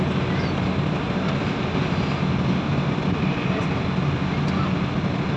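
Steady low drone of a passenger ship's engines while under way, over a steady rushing hiss.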